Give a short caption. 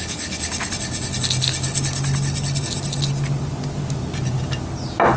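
Ingredients being added and handled in a stone molcajete: a faint scratchy rustle.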